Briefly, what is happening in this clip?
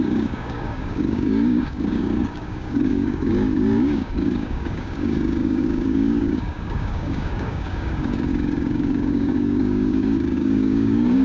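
Dirt bike engine heard from on the bike, its revs rising and falling in repeated surges with the throttle.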